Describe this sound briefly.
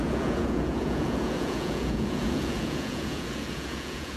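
Steady rush of heavy rain and wind.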